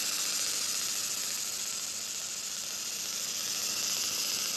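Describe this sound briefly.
Handheld fiber laser welding head welding a steel T-joint.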